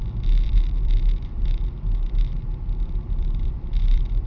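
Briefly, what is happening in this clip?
Car driving, heard from inside the cabin: a steady low rumble of road and engine noise, with frequent short rattles and scrapes.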